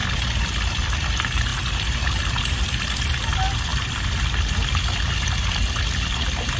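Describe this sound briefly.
Water trickling and splashing steadily into a small rocky pond.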